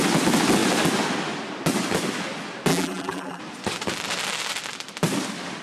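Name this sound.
fireworks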